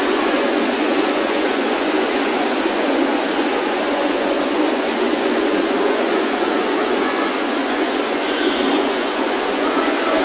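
A steady, even hiss of background noise with no distinct events in it.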